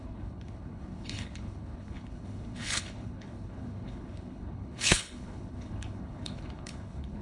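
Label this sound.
plastic bag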